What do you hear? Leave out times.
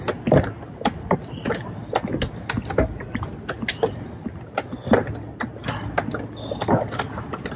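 Footsteps on a hard street while walking uphill.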